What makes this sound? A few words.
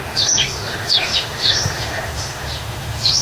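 bird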